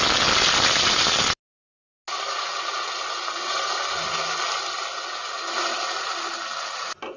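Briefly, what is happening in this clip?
Beef and masala paste frying in a metal pot.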